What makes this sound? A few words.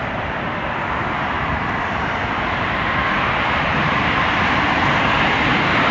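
jet airliner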